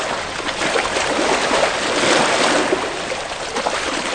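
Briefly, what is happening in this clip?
Sea waves breaking and washing ashore: a rush of water that swells and eases in slow surges, two of them clearly stronger than the rest.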